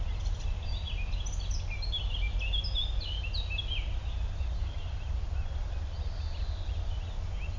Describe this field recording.
08:00 Berlin, Buch, Mittelbruch / Torfstich 1